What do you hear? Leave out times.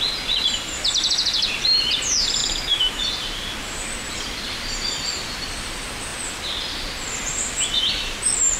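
Small birds chirping and singing: many short high calls and quick rising and falling notes, coming in loose clusters over a faint steady hiss.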